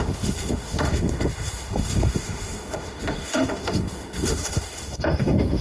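Plastic exterior door handle and its metal linkage rods clicking, knocking and rubbing against the door sheet metal as the handle is worked into its opening, with a sharp knock about three and a half seconds in and another a little after five seconds, over a low rumble.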